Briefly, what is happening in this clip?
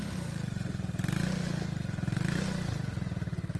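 Small quad ATV engine running at low, slightly wavering revs.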